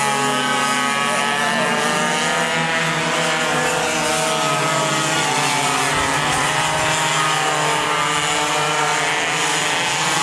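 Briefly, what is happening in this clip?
Several racing go-kart engines running at once at high revs, their pitch rising and falling as the karts brake and accelerate through the corners.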